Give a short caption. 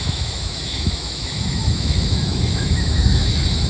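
Evening chorus of crickets and other insects, a steady high trill. Underneath runs a low rumble.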